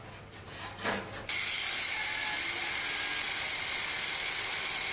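Angle grinder cutting through a steel bar: a steady high whine with a hiss that comes in abruptly about one and a half seconds in, after a few faint clicks and scrapes.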